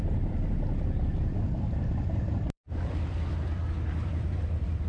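Charter fishing boat's engine running under way, a steady low rumble mixed with water rush and wind on the microphone. The sound cuts out for a moment nearly three seconds in, then comes back as a steadier low hum with the same wash and wind.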